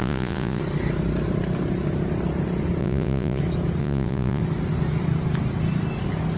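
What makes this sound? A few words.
engine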